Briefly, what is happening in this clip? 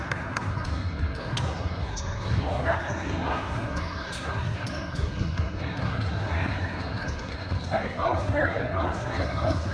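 Echoing gym sound of a basketball game: players and spectators calling out, and a basketball bouncing on the hardwood floor.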